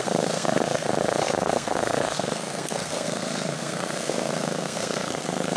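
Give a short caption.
Kitten purring.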